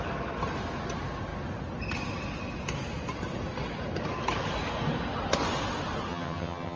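Badminton rackets striking a shuttlecock in a doubles rally: sharp hits every second or two, the loudest a little past the middle, over the steady background noise of a large sports hall.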